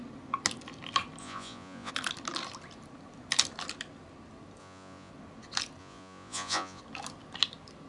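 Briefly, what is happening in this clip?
Small plastic scoop net clicking and knocking against a plastic bowl and floating plastic toy turtles as it is swished through water: irregular sharp taps, some much louder than others, over light sloshing.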